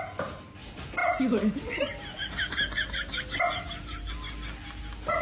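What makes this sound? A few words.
rubber chicken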